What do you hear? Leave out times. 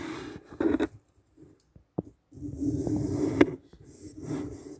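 Knife slicing down through a block of glitter-coated dry floral foam, making crunchy, rasping cutting sounds in several separate strokes with short pauses between them.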